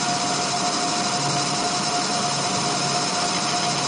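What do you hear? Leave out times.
ComMarker Omni 1 UV galvo laser engraver running while it engraves a leaf: a steady hiss of fan noise with a faint constant tone.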